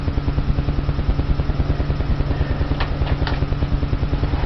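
Steady low electrical hum and hiss, with three quick faint clicks about three seconds in from items being handled.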